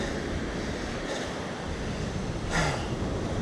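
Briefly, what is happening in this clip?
Surf breaking and washing up a sandy beach, with wind rumbling on the microphone.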